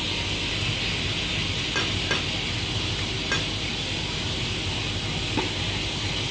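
Hand-dredging chicken pieces in bowls of egg wash and flour, with four light clicks of the pieces and fingers knocking against the bowls, over a steady background hiss.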